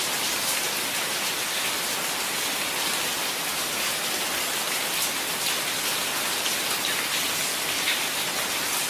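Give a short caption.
Steady heavy rain falling, an even dense hiss with sharp single drop splashes standing out here and there.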